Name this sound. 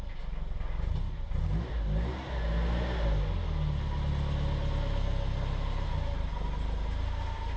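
car engine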